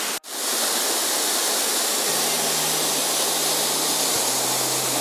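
Waterfall plunging into a rock pool: a steady, dense rush of falling water, broken by a momentary drop-out just under half a second in.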